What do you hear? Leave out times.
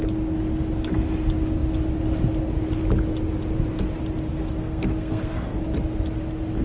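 Wind and small waves around a fishing kayak on open water: a steady low rumble with a steady low hum under it and small scattered clicks and taps.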